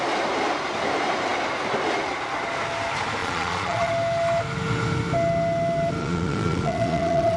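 Passenger train coaches passing at speed, their wheels rumbling and clattering on the rails and fading over the first few seconds. A level-crossing warning alarm then sounds a two-tone chime, alternating high and low notes about every 0.7 s, over a low rumble of motorcycle engines pulling away as the barrier lifts. The sound cuts off suddenly near the end.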